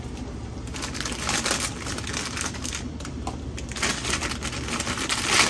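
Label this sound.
plastic packaging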